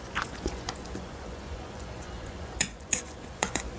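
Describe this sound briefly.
Metal fork stirring and twirling cooked instant noodles on a plate.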